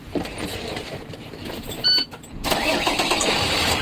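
School bus engine running, with a short beep a little after halfway. The engine sound then steps up suddenly and runs louder and steady.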